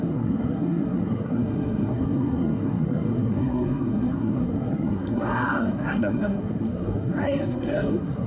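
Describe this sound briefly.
Steady road and engine noise inside a moving car's cabin.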